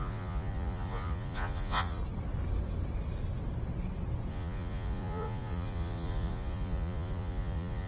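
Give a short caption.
Insects droning steadily in high pitch, over a low rumble.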